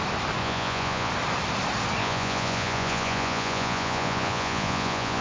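Steady wind: gusts buffeting the microphone and rustling through palm fronds.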